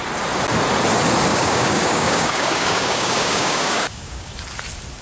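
Steady rushing noise, like wind or surf, that swells about a second in and stops abruptly about four seconds in, leaving a fainter low rumble.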